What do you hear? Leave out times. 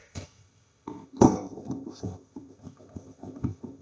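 Screwdriver turning the mounting screws of a 240-volt receptacle into a metal electrical box by hand: a run of small scrapes and clicks.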